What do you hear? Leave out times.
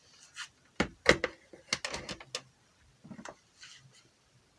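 Sparse, faint clicks and knocks of a plastic blender jar being handled and set onto its motor base.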